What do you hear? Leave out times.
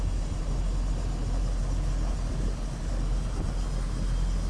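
Motorboat engines running at low speed: a steady low rumble under a wash of water and wind noise.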